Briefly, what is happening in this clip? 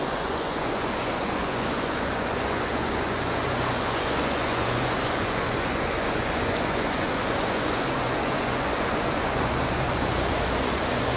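Steady, loud rush of water pouring through a dam, an even noise that doesn't let up.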